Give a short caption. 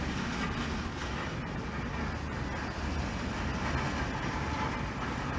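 A freight train of empty car-transport wagons rolling past: steady noise of steel wheels running on the rails, with faint clicks through it.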